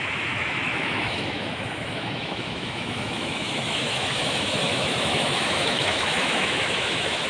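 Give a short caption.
Sea waves washing onto a beach.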